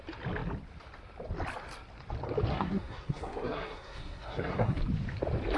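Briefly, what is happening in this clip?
A person wading through shallow water.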